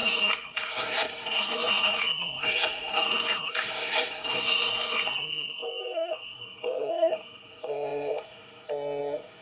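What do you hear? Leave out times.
Rotary dial of a Western Electric 233G payphone wound round and released digit by digit, clicking as it spins back.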